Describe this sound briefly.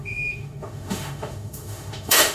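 Bruno curved stairlift's drive running as the seat travels along the rail, a steady low hum. A few sharp knocks come through.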